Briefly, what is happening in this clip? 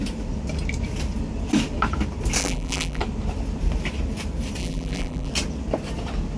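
Irregular knocks and light clatter of cartons and kitchen items being picked up, handled and set down on a wooden counter, with one sharper knock late on.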